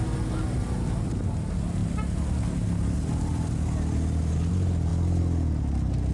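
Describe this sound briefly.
Low-speed drive-by of show cars.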